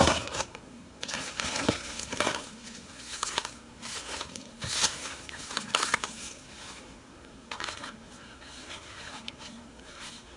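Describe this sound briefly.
Plastic packaging wrappers crinkling and rustling as they are handled, with many sharp clicks and light knocks.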